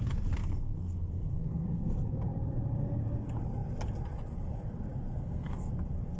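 Car driving along a road, heard from inside the cabin: steady low engine and tyre rumble, with the engine note rising slightly about two and a half seconds in.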